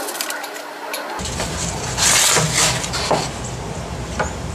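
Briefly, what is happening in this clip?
Handling noise as corrugated plastic (Coroplast) sheets and a wooden 2x4 are moved and pressed into place, with rustles and a few sharp knocks.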